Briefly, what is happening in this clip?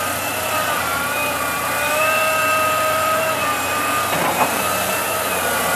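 Liebherr R984C crawler excavator running, with a whine from its engine and hydraulics that steps up and down in pitch as the boom and bucket move.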